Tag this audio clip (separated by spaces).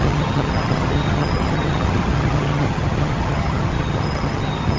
ambience ambient background-sound birds branches calm forrest leaves recording sound sounds soundscape